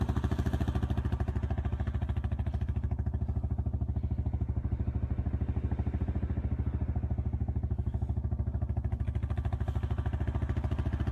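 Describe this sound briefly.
Engine of a small handlebar-steered vehicle, such as a quad bike, idling steadily with a fast, even pulse and no revving.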